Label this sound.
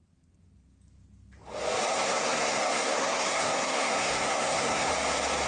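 hair dryer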